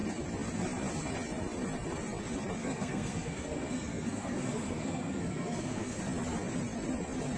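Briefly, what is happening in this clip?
Steady, loud running noise of a moving passenger train heard from its open window: the rumble of wheels on rail and air rushing past.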